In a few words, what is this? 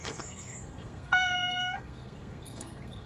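farm animals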